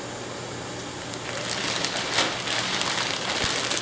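Plastic bag crinkling and rustling as it is handled and pulled off the head, starting about one and a half seconds in.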